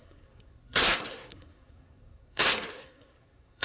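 FN P90 submachine gun firing 5.7×28 mm rounds in three short full-auto bursts of a few rounds each, about a second and a half apart. Each burst is followed by a brief echo.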